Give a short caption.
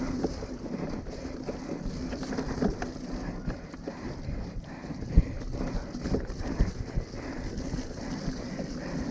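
Mountain bike ridden over wet, muddy dirt trail, heard from a camera on the rider: steady tyre and drivetrain noise with scattered rattles and knocks.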